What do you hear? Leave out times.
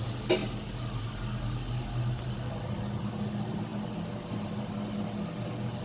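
Steady drone of a cruise ship's engine-room machinery and ventilation, carrying several constant hum tones.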